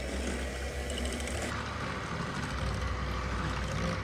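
Electric hand mixer running steadily, its beaters whisking eggs into oil in a glass bowl.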